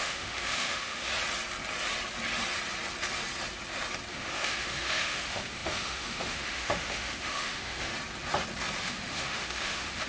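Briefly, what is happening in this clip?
Spaghetti sizzling in olive oil in a frying pan, with scattered clicks and scrapes.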